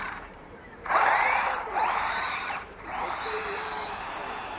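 Wltoys A959 4WD RC buggy's electric motor whining in bursts that rise in pitch as it accelerates, over the rush of its tyres on asphalt. The strongest burst comes about a second in, with a steadier run after about three seconds.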